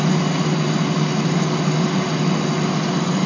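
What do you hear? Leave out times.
Inside the cabin of an Airbus A320 taxiing: the idling jet engines and cabin air make a steady low hum, with a faint steady tone above it.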